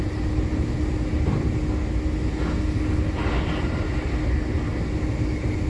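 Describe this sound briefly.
Running noise heard inside an E531 series electric train's trailer car at speed: a steady rumble of wheels on rail with a steady hum. Now and then come sharp knocks from wheels and track.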